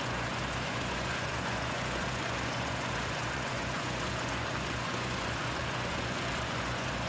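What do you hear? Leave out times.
Homemade topsoil screener at work: its 6.5-horsepower Harbor Freight single-cylinder gas engine running steadily, spinning the counterweighted shaker, with a compact tractor's engine running alongside. A steady low pulsing runs under the engine noise.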